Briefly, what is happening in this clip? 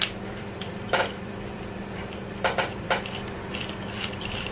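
Scattered light metallic clicks and ticks of a small box wrench turning an M3 nut on a bolt through a 3D-printed plastic adjustment wheel.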